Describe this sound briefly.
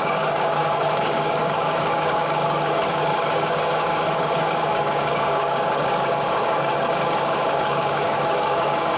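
A sailing yacht's inboard diesel engine idling steadily at an even speed.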